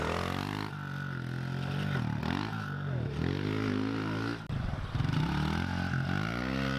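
Small pit bike engine revving hard as it is ridden flat out around a dirt track. Its pitch climbs, drops sharply twice, about three and about four and a half seconds in, as the throttle is rolled off into turns, then climbs again.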